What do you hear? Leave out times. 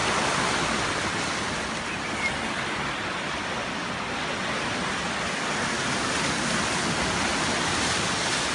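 Ocean surf surging and breaking into a narrow channel between rocks.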